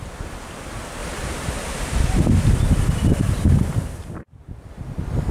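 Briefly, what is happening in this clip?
Wind buffeting the microphone outdoors.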